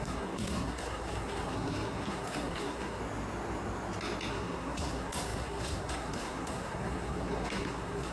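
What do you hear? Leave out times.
Screwdriver working the terminal screws of miniature circuit breakers in a plastic panel board: faint, scattered small clicks and taps.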